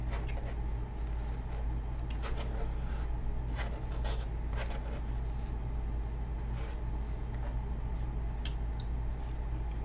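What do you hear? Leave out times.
A person eating close to the microphone: wet chewing and mouth smacks with scattered sharp clicks of a fork against a takeout container, irregular throughout, over a steady low hum.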